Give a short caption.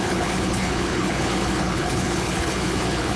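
Dishes and utensils clattering.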